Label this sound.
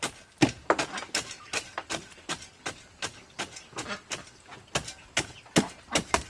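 spade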